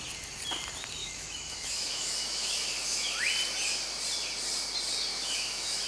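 Tropical rainforest ambience: a steady high insect drone with short bird chirps, and one rising bird whistle about halfway through.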